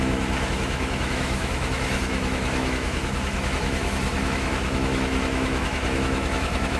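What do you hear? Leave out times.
Vintage John Deere two-cylinder tractor engine running steadily under load while chopping corn, mixed with the constant whirring rush of the forage chopper at work.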